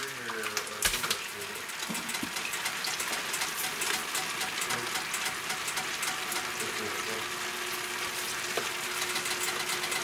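Cabbage, potatoes and sliced sausages sizzling with a steady fine crackle as they fry in a pan; the sizzle cuts off suddenly near the end.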